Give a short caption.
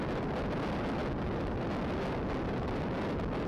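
Loud, steady wind rush buffeting the microphone of a camera on a moving vehicle, mixed with engine and road noise, with no let-up.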